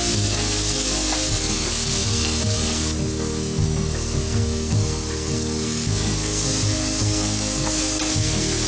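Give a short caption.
Sliced onion sizzling in hot oil in a non-stick pan while it is stirred with a wooden spoon, with short scrapes of the spoon against the pan.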